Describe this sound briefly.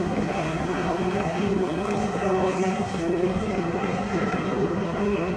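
A pack of Lightning Sprint race car engines running steadily at pace speed, several engine tones layered into one even drone, as the cars circle in formation before a restart.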